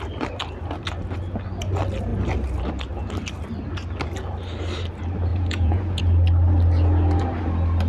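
Close-miked wet chewing and lip smacking, with squelching as curry-soaked rice is mixed and scooped by hand. A low rumble swells over the second half.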